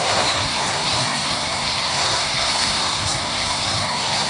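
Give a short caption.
Vande Bharat Express electric trainset passing a platform at speed: a steady rushing noise as its coaches go by.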